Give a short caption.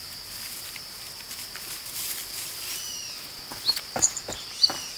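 Steady high-pitched drone of forest insects.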